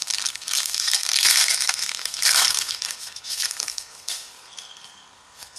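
Plastic wrapper of a 2016-17 Totally Certified basketball card pack being torn open and crinkled by hand. It is loudest from about a half to two and a half seconds in, then fades to light rustling and clicks as the cards are handled.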